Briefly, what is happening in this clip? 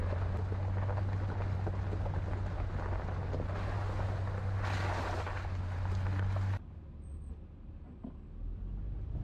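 Toyota Land Cruiser 80 series' 4.5-litre straight-six running at steady revs under a loud rushing noise.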